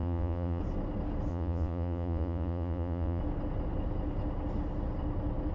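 1998 MAN NG 312 articulated bus's diesel engine running at a steady speed, heard from inside the bus as an even drone with a low hum. A short sharp click comes near the end.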